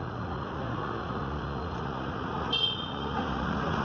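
Steady rumble of city street traffic, with a short high-pitched toot about three seconds in.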